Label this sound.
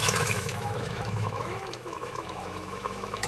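pouring water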